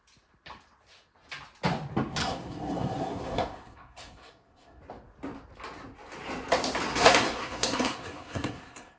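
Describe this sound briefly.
Handling noises from a canister vacuum cleaner that is not running: clicks and knocks, and two stretches of scraping and rustling as the machine and its hose are moved about on a laminate floor.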